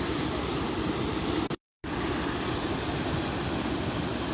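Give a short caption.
Floodwater from the Surma River rushing through a breached dike in a steady, loud rush of churning water.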